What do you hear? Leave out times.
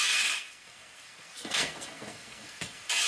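Parts of an old Weber kettle grill clanking and scraping against each other and the cardboard box as they are handled.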